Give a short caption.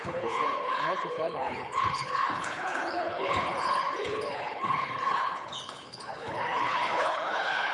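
Basketball being dribbled on a hardwood court during a game, with players' and spectators' voices calling out throughout, echoing in a large sports hall.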